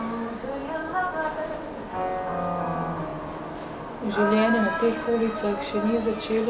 Nijo dori, Kyoto - bar, downtown Kyoto
only guest, left alone in a coffee bar on a slightly rainy afternoon, lady with red sweater went outside to take care of her things ...